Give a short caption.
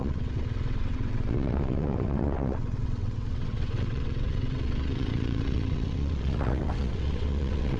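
BMW R1250GS boxer-twin motorcycle engine running while riding, under a steady heavy low rumble.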